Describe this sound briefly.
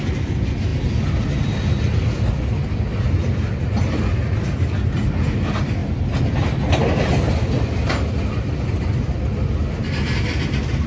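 Ethanol tank cars of a freight train rolling past: a steady low rumble of steel wheels on rail, with scattered clicks and clanks from the wheels and trucks.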